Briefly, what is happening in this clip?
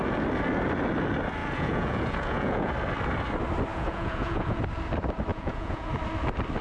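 Heavy wind rushing over the camera microphone as a bicycle is ridden fast downhill.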